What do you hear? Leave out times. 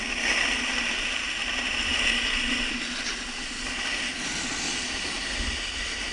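Snowboard sliding and carving on groomed snow.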